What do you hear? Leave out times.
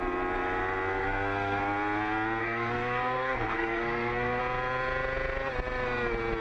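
Motorcycle engine at high revs on track, pitch climbing hard under acceleration.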